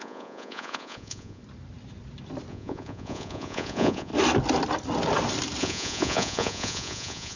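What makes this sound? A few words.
evaporator core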